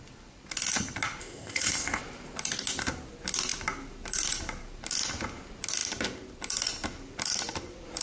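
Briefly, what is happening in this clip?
Ratchet screwdriver with a right-angle head driving a screw into wood.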